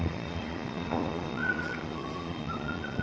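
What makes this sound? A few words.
whistling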